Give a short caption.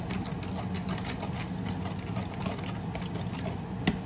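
Bitter melon with onion and garlic crackling and ticking in a covered pan on a gas burner turned up high, over a steady low hum.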